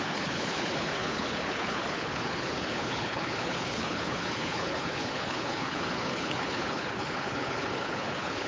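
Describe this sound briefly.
Steady city street noise with traffic, an even wash without words.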